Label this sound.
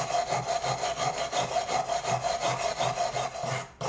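wire brush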